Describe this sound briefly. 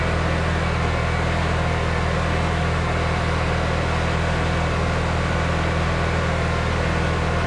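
Gas engine of a pressure washer running steadily at constant speed, a continuous drone with no change in pitch.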